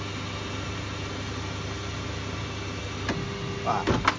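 Boxford lathe running at its top speed of 1300 RPM, a 12 mm end mill in the chuck milling a slot in an aluminium block, with a steady machine hum. About four seconds in comes a cluster of sharp knocks and a short squeal as the end mill snags the work and wrenches it askew.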